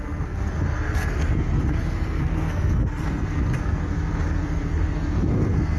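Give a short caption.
BMW car engine idling steadily while it warms up in the cold: a low, even hum with no change in speed.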